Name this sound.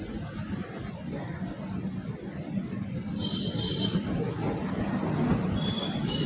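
sewing machine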